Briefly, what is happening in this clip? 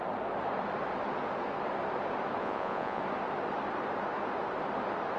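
Paint booth exhaust fan running with a steady rushing noise.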